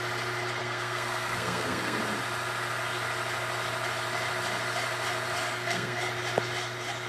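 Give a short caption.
Small engine of a motorized sprayer running steadily at constant speed while termiticide is pumped into the soil through an injection rod.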